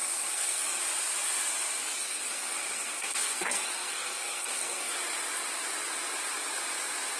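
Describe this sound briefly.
A steady hiss.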